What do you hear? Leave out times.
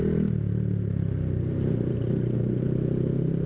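Yamaha motorcycle engine running steadily under way, heard from on the bike.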